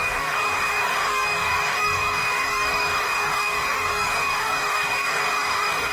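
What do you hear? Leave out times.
Corded electric drill spinning up and running steadily as it bores out a screw hole in an RV screen-door crossbar.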